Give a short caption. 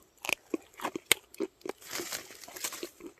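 A person biting into and chewing a freshly picked raw flower shiitake (baekhwago) mushroom.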